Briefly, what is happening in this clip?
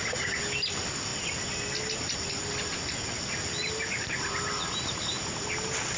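Tropical forest ambience.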